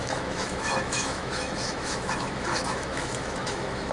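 A spoon stirring thick zucchini quick-bread batter in a mixing bowl: soft, irregular scraping and squishing, with a light knock near the end.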